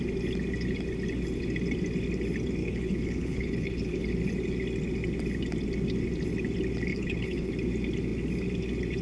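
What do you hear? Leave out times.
Underwater ambient noise recorded by a submerged camera: a steady, muffled rush with faint scattered clicks.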